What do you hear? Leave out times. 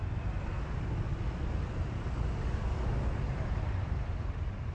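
Steady city road traffic and engine rumble from a moving vehicle.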